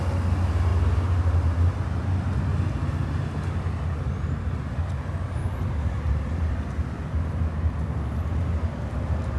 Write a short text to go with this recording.
This is the sound of the underpass which travels beneath the busy ring road around Oxford. The underpass is favoured by cyclists who cannot safely cross the insanely busy A road above, and by pedestrians. You can hear the parallel stacks of traffic; the heavy cars and lorries above and the delicate bicycle pings and rattles below. You can also hear the recorder bouncing a bit on me as I walked, and the unsatisfactory clicks of my holding the little Naiant X-X microphones I used in my little woolly mittens. Must make a better/quieter rig for those.